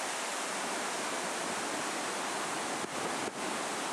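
Steady, loud rush of turbulent white water in the river below the footbridge.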